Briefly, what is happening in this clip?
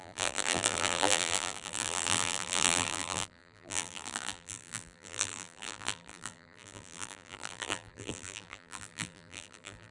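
A cardboard kit box being opened and unpacked.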